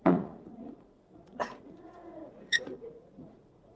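A loud thump just after the start, then crockery sounds at the tea table: a knock about one and a half seconds in and a sharp, ringing clink of china near three seconds in.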